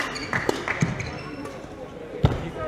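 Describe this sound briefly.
Badminton rally.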